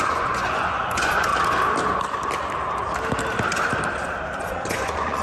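Irregular sharp pops of pickleball paddles hitting plastic balls and balls bouncing on hard courts, a few to the second, over a steady background noise.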